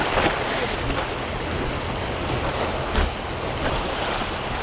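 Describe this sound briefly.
Small waves washing and splashing over a rock ledge, with wind buffeting the microphone.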